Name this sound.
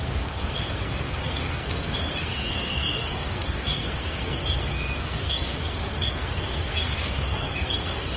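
animal calls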